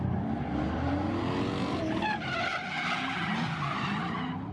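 Drift cars' engines revving up and down in repeated rising and falling sweeps, with tyres skidding and squealing as the cars slide sideways.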